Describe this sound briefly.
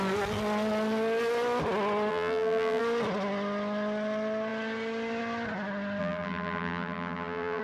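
Rally car engine at full throttle, revving up and dropping back in pitch at each quick upshift through the gears.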